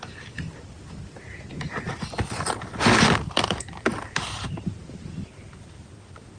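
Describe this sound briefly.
Toys being rummaged through in a plastic bin of stress balls and fidget toys: soft scraping and rustling of rubber and plastic.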